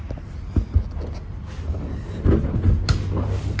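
A few knocks and clunks from a metal stall divider and its knob latches being worked by hand, the loudest about two and a half seconds in, over a low handling rumble from the hand-held phone.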